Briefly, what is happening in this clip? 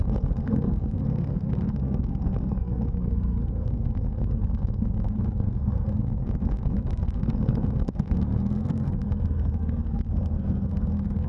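Motorcycle engine running at speed on a gravel road, its note rising and falling with the throttle, over a steady rush of wind and tyre noise.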